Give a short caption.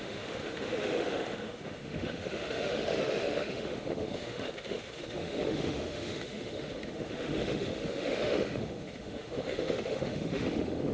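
Skis scraping over packed snow, with wind rushing over the microphone of a head-mounted camera.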